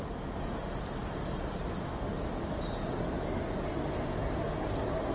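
Outdoor ambience: a steady low rumble, with faint bird chirps from about one and a half seconds in.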